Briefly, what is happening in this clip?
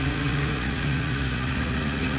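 Sport motorcycle engine heard from on board, running at a moderate cruise. Its pitch rises and falls slowly with the throttle, with a couple of abrupt steps as gears change, over steady wind and road rush.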